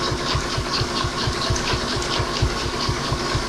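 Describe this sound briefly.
Sewing machine stitching slowly and steadily in free-motion ruler work.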